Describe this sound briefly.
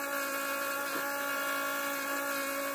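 Small DC motor of a homemade juicer running steadily at full speed, a constant whine of several tones.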